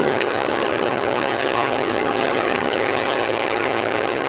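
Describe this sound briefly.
Chicken curry sizzling and simmering in a pan on an induction cooktop.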